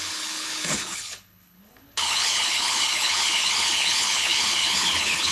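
Cordless drill boring a hole through a solar panel's aluminium frame. It runs, stops for under a second a little after a second in, then starts again suddenly and runs steadily, with a wavering whine.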